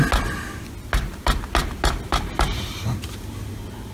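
A wooden stamp block dabbed repeatedly onto an ink pad to ink it up, making sharp taps: two at the start, then six more at about three a second that stop a little before three seconds in.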